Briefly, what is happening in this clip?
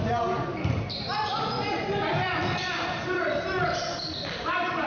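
Basketball game in a hardwood-floored gym: a ball bouncing on the court amid players' and spectators' shouts and voices.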